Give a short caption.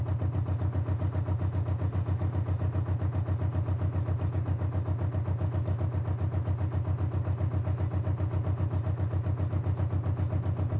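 Canal narrowboat's diesel engine running on board with a fast, even beat.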